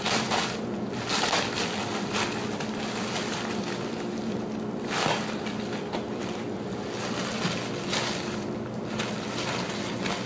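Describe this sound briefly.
Plastic bubble wrap crinkling and crackling in irregular bursts as a ferret scrabbles and rolls about on it.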